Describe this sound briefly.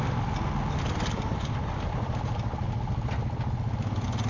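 ATV engine running at a fairly steady pitch, with scattered clicks and knocks over it.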